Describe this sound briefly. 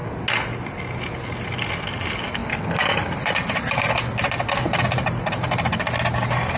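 Skateboard wheels rolling over rough concrete under a small dog, a steady rumble with frequent clicks and rattles over grit and joints.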